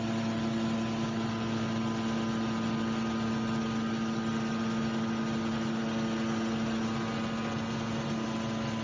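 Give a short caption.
CNC pneumatic oscillating knife cutting machine running as it cuts glass-fibre insulation: a steady mechanical hum with a strong buzzing tone that stays even throughout.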